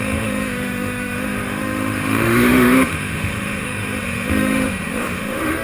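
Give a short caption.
Honda CRF150R four-stroke single-cylinder dirt bike engine being ridden hard.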